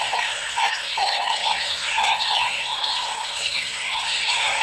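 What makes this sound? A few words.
birds and frogs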